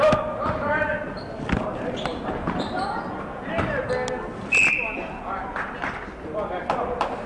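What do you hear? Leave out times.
Basketball being dribbled on a hardwood gym floor during play, with voices shouting and talking throughout, echoing in the large gym.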